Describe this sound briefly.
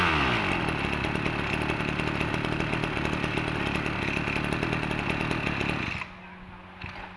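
Two-stroke engine of a used Echo brush cutter revving up quickly to high speed and holding there.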